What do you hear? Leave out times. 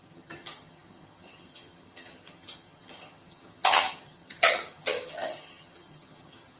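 Mealtime sounds of eating by hand: scattered clicks and knocks of fingers and food against plates and a plastic water bottle being handled.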